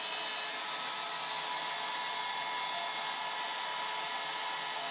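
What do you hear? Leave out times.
Electric air pump running steadily with an even whine, blowing air into an inflatable.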